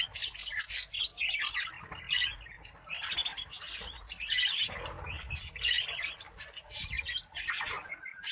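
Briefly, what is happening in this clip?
A flock of budgerigars chattering with many short, overlapping chirps while feeding, and wings flapping as birds fly on and off the pot of greens.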